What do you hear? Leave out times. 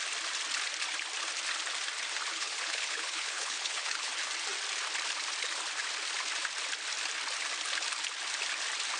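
A small waterfall: a thin stream of water pouring and splashing over wet rock, a steady, even rush with little low rumble.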